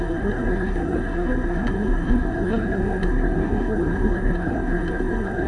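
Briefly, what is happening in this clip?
Steady rumbling ride noise and wind buffeting on a camera moving along a dirt trail.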